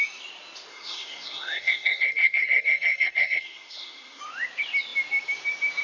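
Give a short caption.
Snowy-crowned robin-chat singing.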